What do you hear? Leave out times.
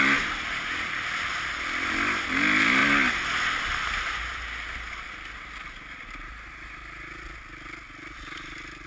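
Dirt bike engine revving up and dropping back again and again as the bike is ridden along a snowy track.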